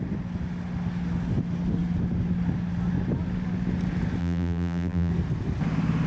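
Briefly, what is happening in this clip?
A steady low motor hum mixed with outdoor wind noise.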